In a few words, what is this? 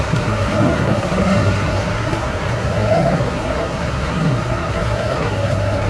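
excavator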